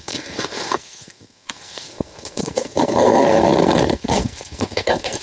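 Metal zipper on a canvas cosmetic pouch being unzipped, one long rasping pull about two and a half seconds in, with small clicks of the zipper pull before and after.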